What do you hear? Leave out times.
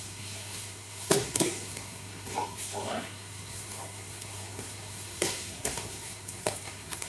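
Several people grappling on a padded gym floor mat: scuffling, with a few sharp thumps of bodies and limbs hitting the mat.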